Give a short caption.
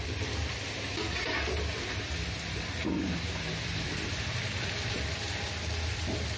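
Sweet stuffed pooris deep-frying in hot oil in a metal kadhai: a steady sizzle with fine crackling. A few sharp clinks of a slotted spoon against the pan.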